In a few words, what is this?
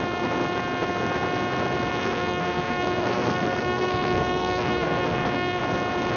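drone motor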